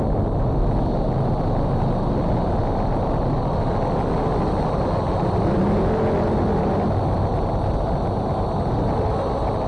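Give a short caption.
Motorcycle riding in slow city traffic: the bike's engine running under a steady, dense rumble of wind and road noise on the microphone.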